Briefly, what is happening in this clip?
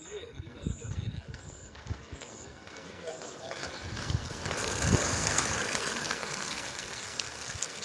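Inline skate wheels rolling on an asphalt road, a continuous rough rolling noise with small ticks and scrapes.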